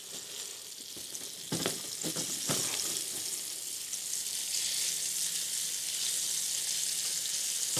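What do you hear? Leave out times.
Sardines sizzling in hot oil in a frying pan.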